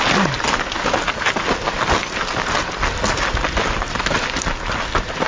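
Quick, irregular footsteps of a trail runner on a rough mountain path, a rapid patter of sharp scuffs and crunches, with a low rumble setting in about halfway through.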